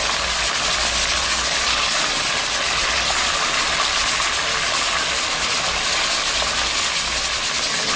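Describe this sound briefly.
Pieces of snook frying in hot oil in an aluminium pot: a steady sizzle with a faint low hum beneath.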